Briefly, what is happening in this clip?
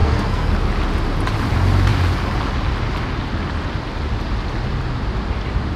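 Steady hiss of rain outdoors, with a low rumble underneath.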